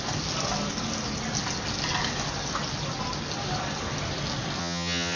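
Duck sizzling in oil on a hot grill: a steady hiss.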